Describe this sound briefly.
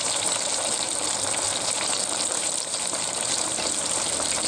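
A whole devil stinger fish deep-frying in a pot of hot oil: a steady, dense bubbling hiss of oil boiling around the large fish on its first fry.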